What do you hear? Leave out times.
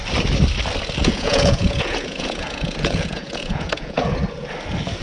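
Cyclocross bike ridden over a dirt forest singletrack covered in dry fallen leaves: the tyres rolling and rustling through the leaves, with irregular clicks and rattles from the bike over bumps and a low rumble.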